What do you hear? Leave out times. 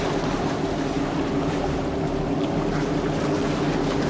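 Boat under way: a steady engine hum beneath the rush of water along the hull.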